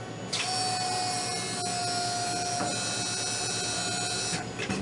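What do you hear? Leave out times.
Tregaskiss torch cleaning station reaming spatter out of a robotic MIG welding torch nozzle.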